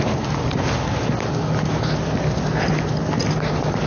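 Footsteps of a person and a small leashed dog on a concrete sidewalk: scattered light clicks and taps at uneven spacing, over a steady low hum.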